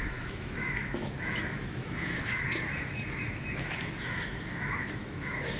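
A bird gives a run of harsh caws, about two a second, with one longer call about two seconds in. Under it, fingers mix rice and curry on a steel plate with small wet clicks.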